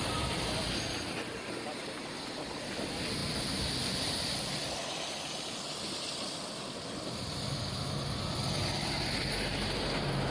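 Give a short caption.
Traffic noise from heavy lorries running on the highway.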